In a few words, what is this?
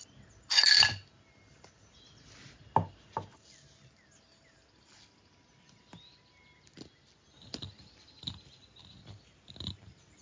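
workbench handling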